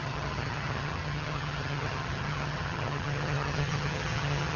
Beside the railway track, Hot weather, Train traveling through, Traffic Sound
Zoom H6 MS+ Rode NT4